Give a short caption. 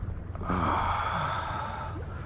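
Wind and water noise on a kayak at sea, a steady low rumble.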